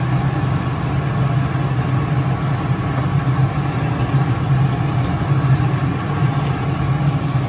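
Steady low mechanical hum of a kitchen appliance, over a pot of broth at a rolling boil as string beans are dropped into it by hand.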